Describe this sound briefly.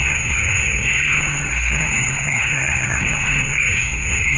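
Chorus of many frogs calling over one another: a dense, continuous mass of short, repeated calls with a steady high-pitched whine behind them.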